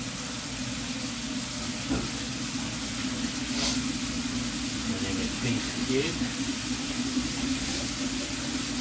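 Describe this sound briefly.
Minced beef, onion and red pepper sizzling steadily in a frying pan.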